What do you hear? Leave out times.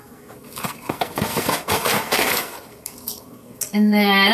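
Packaging of a box of instant pudding mix being crinkled and torn open by hand, in irregular rustling bursts.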